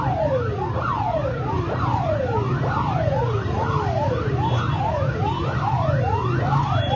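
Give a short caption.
Rescue 1122 ambulance siren: one long falling wail.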